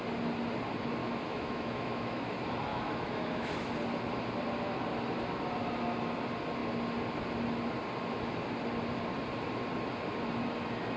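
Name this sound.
bullet train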